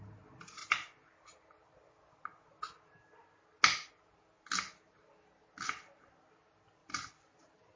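Kitchen knife slicing garlic cloves and striking a thick wooden chopping block: about seven sharp knocks, roughly one a second, the loudest a little past the middle.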